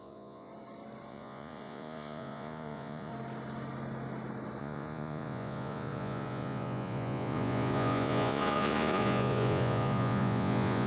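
A vehicle's engine running with a steady low hum, growing louder over several seconds as it comes closer, with a rushing noise that is loudest near the end and a short rising whine at the very end.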